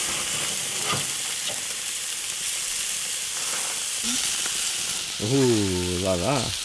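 Chorizo sausages and burger patties sizzling on a gas grill: a steady hiss of fat frying over the flames.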